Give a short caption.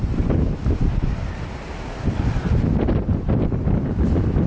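Wind buffeting the camera microphone in uneven gusts, a rough low rumble that swells and eases several times.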